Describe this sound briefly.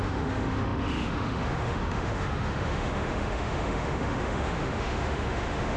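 Royal Enfield Interceptor 650's parallel-twin engine pulling hard on the road.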